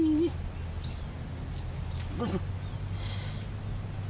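Insects chirring steadily at a high pitch. A short hummed voice sound comes at the very start, and a brief falling call about halfway through.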